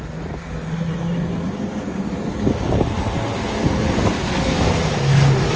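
Yamaha WaveRunner jet ski engines running at speed over open water, a steady engine drone with wind rushing on the microphone, growing louder toward the end as the second jet ski comes alongside.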